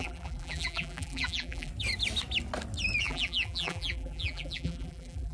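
Chicken calling in a run of short, high, curved peeps, several a second, mixed with wet clicks of puppies lapping milk from a shared bowl.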